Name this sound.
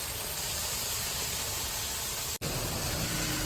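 frying food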